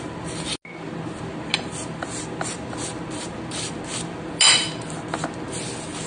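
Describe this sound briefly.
Table knife spreading butter over a pancake on a ceramic plate: a run of short scrapes.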